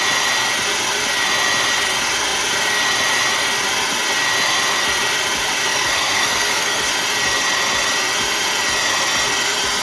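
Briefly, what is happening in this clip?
A handheld electric heat gun runs steadily, its fan blowing with a high whine.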